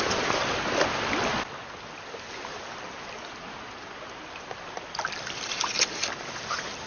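Shallow stream water rushing and trickling around a hand held in the current, with a few small splashes as a trout is let go. The water noise drops sharply about one and a half seconds in.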